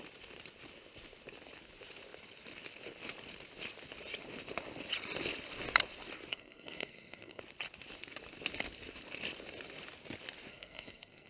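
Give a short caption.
Footsteps pushing through forest undergrowth, with ferns and brush rustling and twigs snapping underfoot.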